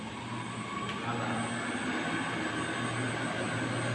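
Steady electric motor hum with an even rushing noise, growing louder about a second in.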